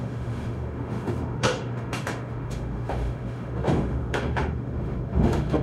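Scattered light taps and thuds of a cat at play chasing a wand toy, about a dozen short knocks spread across a few seconds, with a quick cluster near the end as the cat leaps onto the bed.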